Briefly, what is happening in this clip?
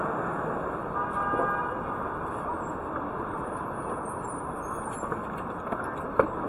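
Busy city street traffic: a steady wash of engine and tyre noise.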